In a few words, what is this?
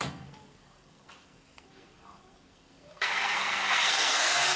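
drill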